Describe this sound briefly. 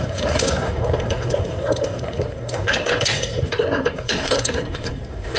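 3/8-inch hand ratchet clicking in short bursts and metal tools and bolts clinking as bracket bolts are loosened.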